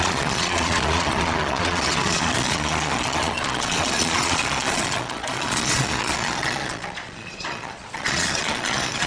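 A horse nosing and breathing right against the phone, making loud uneven rubbing and snuffling noise over a steady low hum. Both fade in the second half as the horse draws back.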